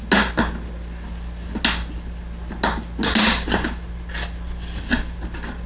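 Sharp clicks and knocks of hard plastic Beyblade stadium parts being handled and fitted together, about seven separate strikes, the loudest a little past the middle, over a low steady hum.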